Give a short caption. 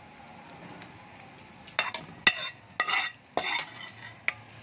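Metal spoon scraping and clinking against a sizzling plate while chopped chicken and pork cracklings are stirred, over a steady low sizzle. The clinks come in scattered strokes.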